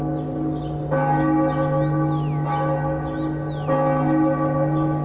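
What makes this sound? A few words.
bell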